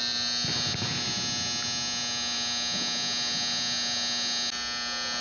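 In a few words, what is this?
football kick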